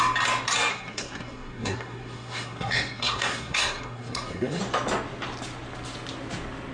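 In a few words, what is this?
metal tools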